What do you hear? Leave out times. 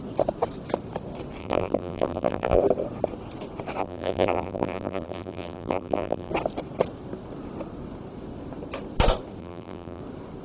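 Handling noise from a handheld camera and things being touched on a table: scattered light clicks, taps and rustles.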